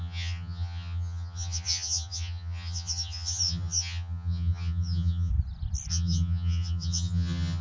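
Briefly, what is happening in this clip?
A mixed winter flock of horned larks, Lapland longspurs and starlings calling, with repeated bursts of high chirps and twitters.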